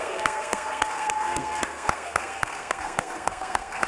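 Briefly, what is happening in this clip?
A group applauding.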